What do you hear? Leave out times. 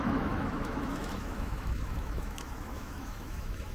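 A road vehicle passing.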